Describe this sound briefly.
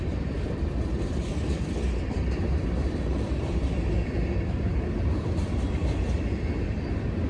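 Freight cars of a manifest train rolling past close by: a steady, heavy rumble of steel wheels on rail, with scattered sharp clacks as the wheels cross rail joints.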